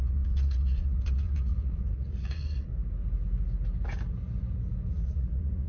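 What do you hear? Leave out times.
Truck engine idling, a steady low rumble heard from inside the cab, with a few faint clicks.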